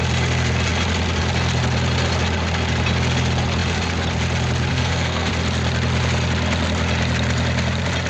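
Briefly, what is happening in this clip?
Ferguson tractor engine starting: a short stretch of cranking.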